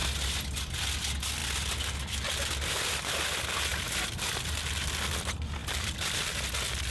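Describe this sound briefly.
Aluminium foil being crumpled, folded and pressed by hand around a foil packet: a continuous crinkling with many small crackles. Under it runs the steady low drone of a plane passing overhead, which is super loud.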